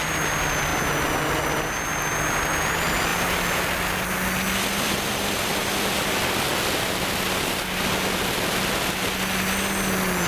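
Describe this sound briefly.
Electric motors and propellers of an FPV multirotor drone humming steadily, heard from a camera on board with wind noise over them.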